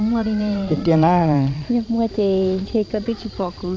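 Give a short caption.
A voice singing kwv txhiaj, Hmong sung courting poetry, in long wavering held notes that glide up and down from phrase to phrase.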